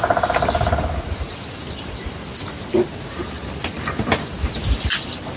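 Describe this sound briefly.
Woodpecker drumming.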